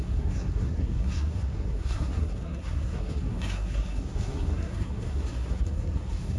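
Freight train boxcars rolling past: a steady low rumble of steel wheels on rail, with a few faint clicks.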